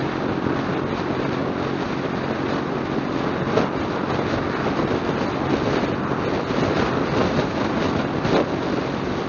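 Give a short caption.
Motorcycle engine running steadily at highway cruising speed under continuous road and wind noise.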